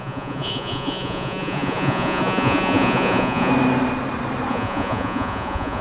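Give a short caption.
City street traffic: cars and buses running with a steady engine hum and tyre noise.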